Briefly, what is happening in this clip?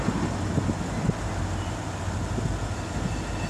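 Diesel freight locomotives approaching slowly on a curve, their engines a steady low drone that grows louder as they come near. There are a few brief louder swells of noise along the way.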